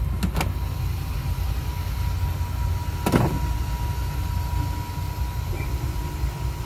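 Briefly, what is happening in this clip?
Flashforge Creator Pro 3D printer running with no filament loaded: a steady hum and whine from its stepper motors and fans, with tones that come and go as the head moves. Several sharp clicks, spread through the stretch, are the print head stuttering and skipping, which the owner suspects comes from a bad stepper motor wire.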